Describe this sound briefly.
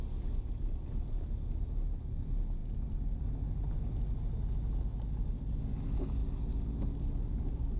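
Steady low rumble of a car driving on a wet, muddy road, heard from inside the car: engine and tyre noise.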